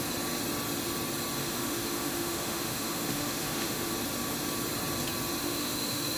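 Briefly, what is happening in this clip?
Steady hum and hiss of running surface-mount PCB assembly machinery.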